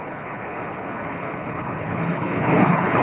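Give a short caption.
Boeing 787's jet engines running at high power as the airliner rolls past.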